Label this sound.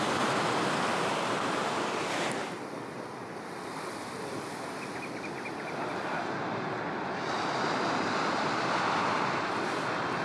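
ocean waves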